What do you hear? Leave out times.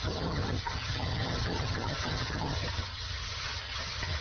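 Beef strips with freshly added minced garlic and ginger sizzling in hot oil in a wok over high heat, while a wooden spatula stirs and tosses them.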